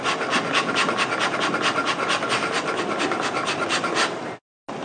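Small homemade lung-powered air engine running fast: a rapid, even rasping rattle, many clicks a second, from its crank, piston rod and flywheel turning on a cardboard frame as breath drives the paper-and-foil ball piston in its plastic tube. It breaks off briefly near the end and comes back quieter.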